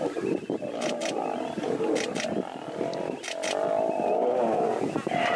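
Male lions growling and snarling in a fight. The growls swell from about three and a half to five seconds in, and a few sharp clicks sound earlier.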